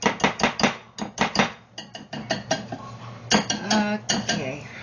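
Wire whisk beating thick brownie batter in a glass bowl, the wires clinking against the glass in quick strokes, about five a second at first, then sparser.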